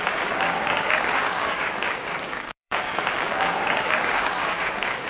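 Loud applause, a crowd clapping, which cuts out for a split second about halfway through and starts again, then stops abruptly.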